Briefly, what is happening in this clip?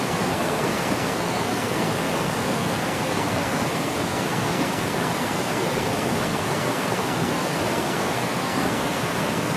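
Forest stream rushing and splashing over small cascades between mossy boulders: a steady, even rush of water that doesn't change.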